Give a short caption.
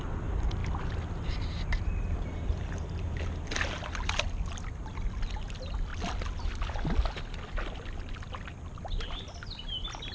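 Shallow river water splashing and sloshing in irregular bursts close to the microphone, stirred by wading and a landing net moving in the water.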